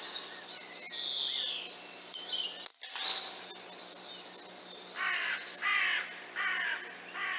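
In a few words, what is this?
air rifle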